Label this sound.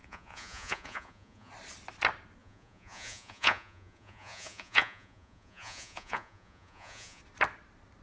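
book pages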